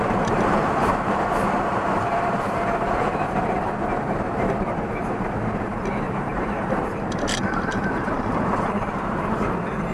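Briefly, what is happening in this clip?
Steady engine and road noise of a truck cruising at highway speed, heard from inside its cab, with a constant low drone.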